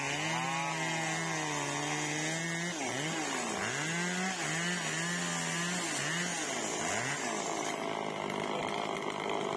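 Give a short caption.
Two-stroke gas chainsaw running at high revs while cutting through the base of a tree trunk. The engine pitch keeps dipping and recovering as the chain bites into the wood.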